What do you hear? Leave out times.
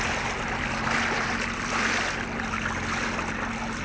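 Water rushing and splashing around feet and a hand trailed over the side of a moving boat, over the steady hum of the boat's motor.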